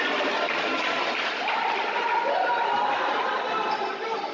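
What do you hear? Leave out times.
A basketball being dribbled and bounced on an indoor court during live play, echoing in a large hall, under continual shouting voices of players and spectators.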